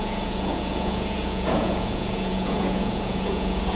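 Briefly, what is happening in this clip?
Milking machine running in a milking parlour with the clusters on the cows: a steady mechanical hum over a constant wash of noise.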